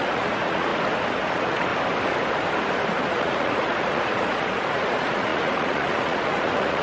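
Stream water flowing steadily, an even rushing sound.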